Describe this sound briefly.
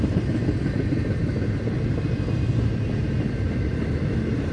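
Freight train cars (tank cars, a covered hopper and gondolas) rolling steadily past, steel wheels on rail making a continuous low rumble.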